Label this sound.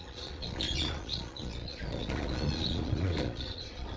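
finch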